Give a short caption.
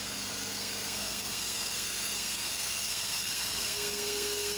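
2006 Hurco VMX50 vertical machining center powered up and running with a steady whir.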